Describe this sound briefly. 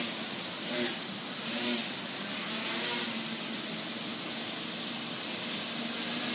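Steady hiss with a faint, wavering whir from the RotorBits tricopter's brushless motors and propellers.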